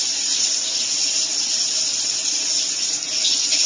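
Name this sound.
water tap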